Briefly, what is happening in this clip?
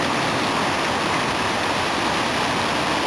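Mountain stream flowing over rocks.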